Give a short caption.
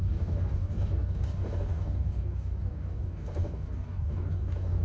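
A bus on the move, heard from inside: a steady low rumble of engine and road noise, with a few knocks and rattles from the body.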